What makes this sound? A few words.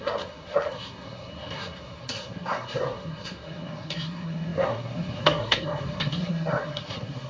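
dog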